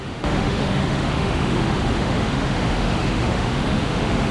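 Waterfall pouring into a plunge pool: a steady rush of falling water that turns suddenly louder about half a second in.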